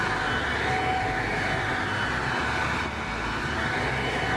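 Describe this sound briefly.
Electric leaf blower running steadily at full speed, blowing a jet of air mixed with garden-hose water from a homemade pipe nozzle onto paving slabs, with the hiss of the spray on the stone.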